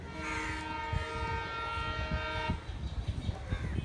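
Diesel locomotive horn of an approaching train: one steady blast about two and a half seconds long, several tones sounding together, then cutting off, over a low rumble.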